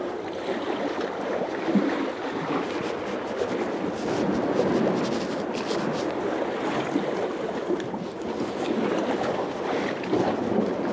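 Sea water washing and lapping steadily against a pier, a continuous rushing with a couple of small sharp knocks, one early and one near the end.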